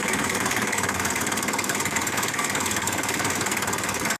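Daihatsu Taft Hiline's diesel engine idling with a steady, rapid clatter, cut off abruptly near the end.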